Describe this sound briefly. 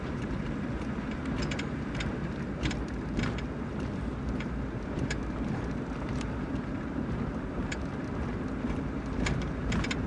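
Car driving slowly, a steady low rumble of engine and tyres with scattered light rattles and clicks.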